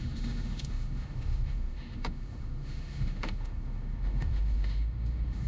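Chevrolet Spark GT's engine and road noise heard inside the cabin as the car is driven slowly: a steady low rumble that grows heavier a little before the end. Two sharp clicks come about a second apart near the middle.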